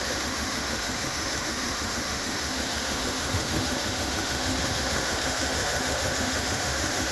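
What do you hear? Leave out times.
Fiat Grande Punto petrol engine idling roughly and misfiring, with uneven knocks in its running: the sign of a burnt valve leaving it running on two or three cylinders.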